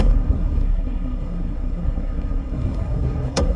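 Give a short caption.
Steady engine drone and road noise heard inside the cab of a 1-ton refrigerated box truck under way, with a few sharp knocks.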